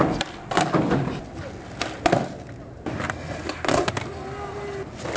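Skateboards rolling and doing flip tricks on flat ground: a series of sharp pops and clacks as tails strike and boards land, over the rumble of the wheels.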